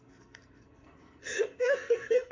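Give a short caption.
Two people laughing hard in fits.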